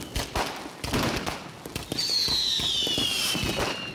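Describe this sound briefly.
Mascletà-style firecracker barrage: bangs going off irregularly in quick succession.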